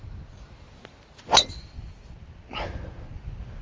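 A golf driver striking the ball off the tee: one sharp crack about one and a half seconds in, with a brief high ring after it.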